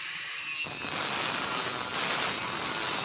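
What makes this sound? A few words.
power tool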